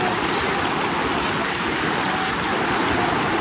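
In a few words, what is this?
river water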